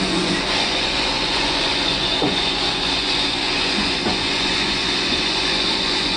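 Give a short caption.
Table band sawmill running steadily, its band blade ripping wooden planks lengthwise as they are fed by hand: a continuous hiss with a high steady tone over it.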